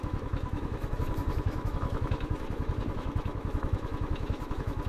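Royal Enfield Classic 350's single-cylinder engine running with a steady low firing beat while the motorcycle is ridden over a loose, rocky track.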